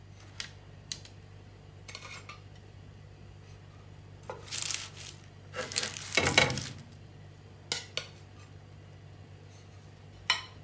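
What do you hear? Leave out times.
Metal spatula clicking and scraping against a griddle pan lined with baking paper as grilled burgers are lifted out: a few sharp clicks.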